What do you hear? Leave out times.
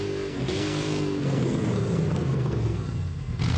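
Off-road race pickup's engine revving hard as it comes down a dirt track and slides through a turn.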